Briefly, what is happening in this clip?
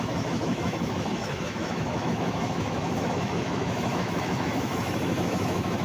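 Passenger train running along the track, heard from its open carriage window: a steady rumble of wheels on the rails.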